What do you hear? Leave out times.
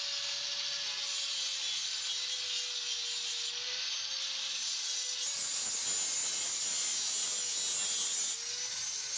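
Angle grinder running, its small disc grinding into the metal shaft of an electric hoist's housing. A steady high whine sags in pitch several times as the disc bites harder, over a continuous hissing grind.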